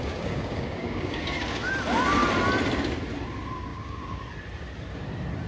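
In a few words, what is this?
roller coaster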